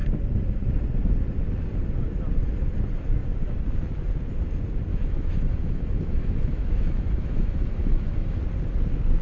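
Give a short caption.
Wind noise from the airflow of a paraglider in flight hitting a selfie-stick camera's microphone: a loud, steady low rumble.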